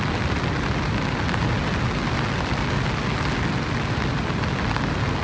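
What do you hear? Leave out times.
Steady rain falling in an even hiss, with faint scattered drop ticks and a low rumble underneath.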